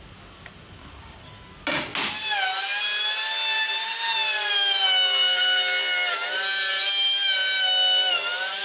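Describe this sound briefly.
A few short knocks as the router is handled.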